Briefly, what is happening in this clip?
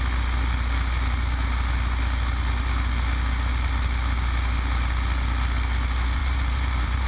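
Yak-52's nine-cylinder Vedeneyev M-14P radial engine and propeller running steadily in flight, heard from inside the cockpit as a deep, even drone under a steady hiss of air.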